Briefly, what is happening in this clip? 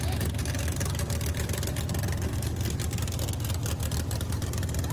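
Drag-race car engines running loudly with a deep steady drone.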